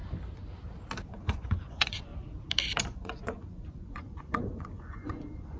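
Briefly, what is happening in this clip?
Scattered small clicks, taps and rustles of desk gear being handled and set down: a pen tablet with its cable, an external hard drive and a USB cable, over a low steady room hum.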